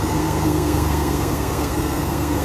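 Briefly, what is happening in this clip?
85 hp New Holland tractor's diesel engine running steadily under load, driving a wheat thresher through its PTO, together with the thresher's drum whirring and straw being threshed as sheaves are fed in.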